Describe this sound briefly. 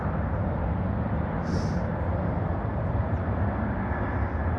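Airbus A380-841's four Rolls-Royce Trent 970 turbofans running as the airliner rolls along the runway: loud, steady jet noise heavy in the low rumble.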